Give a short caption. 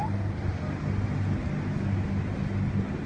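Wind rumbling and buffeting on the microphone over the wash of water and waves.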